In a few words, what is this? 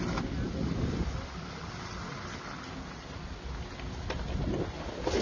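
wind noise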